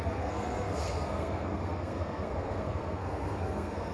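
Cabin noise inside a Hong Kong MTR Metro-Cammell M-Train electric multiple unit running between stations: a loud, steady low rumble of wheels on rail and the running gear.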